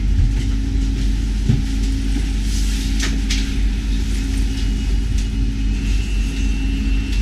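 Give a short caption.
Steady low rumble and hum of a stationary light rail tram's onboard equipment, with a few sharp knocks.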